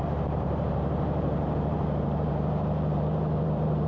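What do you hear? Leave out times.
Semi-truck diesel engine running steadily, heard at its twin chrome vertical exhaust stacks.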